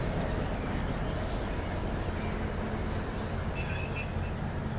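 Diesel locomotive running past at close range, its engine giving a steady low rumble over the noise of wheels on the rails. A short high-pitched wheel squeal rings out just before four seconds in.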